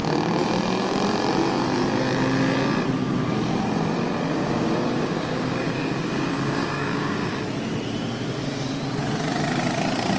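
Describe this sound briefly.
A parade of motorcycles riding past one after another: many engines running together and revving up and down, with no break in the sound.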